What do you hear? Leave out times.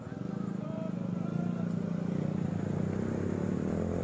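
Toyota Kijang Innova's engine pulling up a steep incline under load, getting louder as the car approaches.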